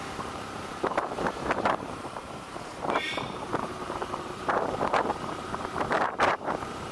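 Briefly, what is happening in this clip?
Motorcycle engine running steadily as the bike climbs a hill road, with wind buffeting the microphone in uneven gusts.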